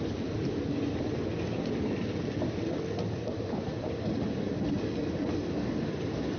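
Passenger train coaches rolling past alongside the platform, a steady low rumble with a few faint clicks from the wheels.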